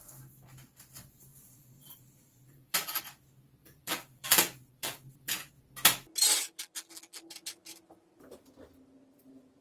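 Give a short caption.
Light clicks and clinks of pliers working small parts off the toy piano's metal key bars.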